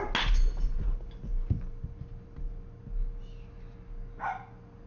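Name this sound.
baseball bat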